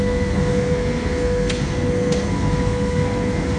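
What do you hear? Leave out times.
Plastic film recycling machinery running: a screw press squeeze dryer and granulating line make a loud, steady mechanical din with a constant whine.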